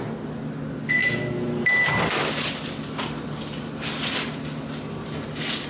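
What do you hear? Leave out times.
Office microwave in use.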